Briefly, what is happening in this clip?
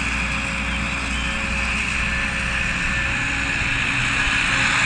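Caterpillar 312B hydraulic excavator's diesel engine running under load as it digs and loads soil: a steady low rumble with a steady high whine over it, swelling a little now and then as the arm works.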